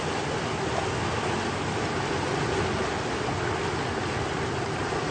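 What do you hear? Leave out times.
Steady rush of river water and wind, with the low drone of boat engines underneath.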